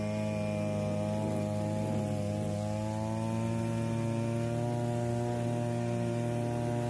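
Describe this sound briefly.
Petrol brush cutter engine running at high speed while its nylon trimmer line cuts grass.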